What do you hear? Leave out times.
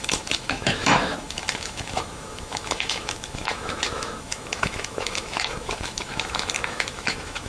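Paper and wide clear adhesive tape crinkling and crackling as a paper boat is wrapped in tape and pressed down by hand.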